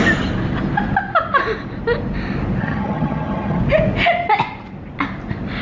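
A girl laughing and giggling in short bursts, starting with a high, wavering laugh.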